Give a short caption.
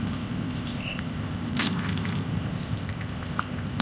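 A steady low motor hum runs throughout.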